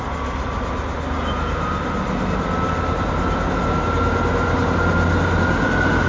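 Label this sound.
diesel train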